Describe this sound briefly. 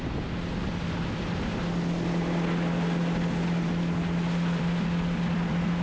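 Outboard motor driving a boat along at speed: a steady low drone with wind and water rushing past.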